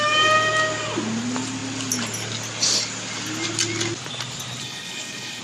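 An animal calling: one high, level-pitched cry lasting about a second, near the start.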